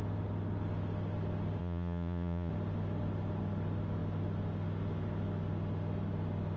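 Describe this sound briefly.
Van's RV-12 light-sport aircraft's Rotax 912 flat-four engine and propeller droning steadily in flight, heard from inside the cockpit.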